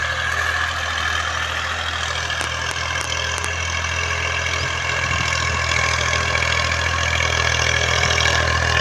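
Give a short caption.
Tractor's diesel engine running as it pulls a plough through the field.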